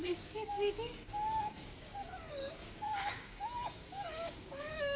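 Abandoned stray dog whining and whimpering in a run of short, wavering high cries that slide up and down in pitch, crying at being left behind. A faint high chirping repeats about twice a second in the background.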